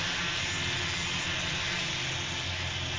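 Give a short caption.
Electric angle grinder with a sanding disc running steadily against carved wood: a constant motor hum under an even abrasive hiss.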